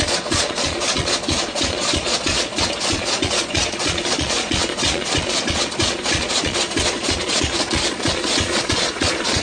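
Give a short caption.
10 hp Lister-type single-cylinder diesel engine running steadily with a fast, even knocking beat, driving a belt-fed flywheel chaff cutter that chops green fodder.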